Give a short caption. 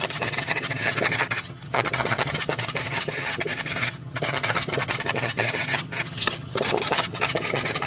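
Orange marker writing on pink card stock: the tip scratches across the card in stroke after stroke, with short pauses between words.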